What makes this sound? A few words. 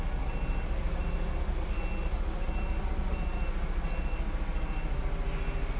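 reversing alarm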